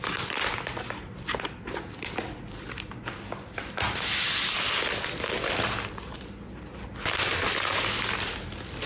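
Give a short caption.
Plastic packaging bags crinkling and rustling, with fabric rustle and small clicks, as hands handle and unfold cycling clothing.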